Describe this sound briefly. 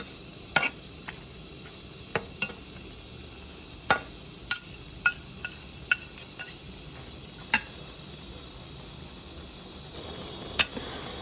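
Stir-frying shell-on snails with vegetable stems: metal spoons scrape and clack against a non-stick wok in irregular sharp knocks over a steady low sizzle.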